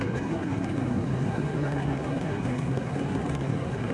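IZh Jupiter sidecar motorcycle's two-stroke twin-cylinder engine running steadily while riding along a dirt track.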